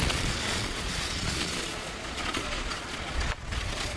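Snowmobile running through a tight handling course: a steady mix of engine and track noise, with a sharp click about three and a half seconds in.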